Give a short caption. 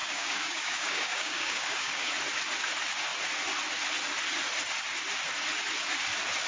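Rain falling steadily, an even hiss of drops on leaves and wet ground.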